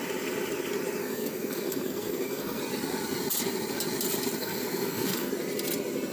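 Steady engine-like rumble, even throughout, with a few sharp clicks about three and a half to five and a half seconds in.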